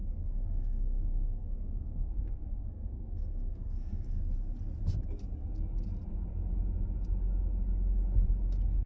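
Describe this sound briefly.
Steady low rumble of a minivan's engine and road noise, heard from inside the cabin.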